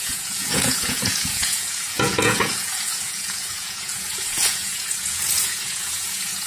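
Sliced onions, green chillies, ginger and garlic sizzling in hot coconut oil in a frying pan: a steady hiss, with a few light knocks, the loudest just after two seconds in.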